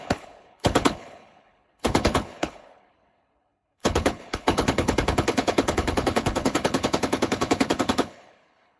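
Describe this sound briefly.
Belt-fed machine gun firing three short bursts of a few rounds each.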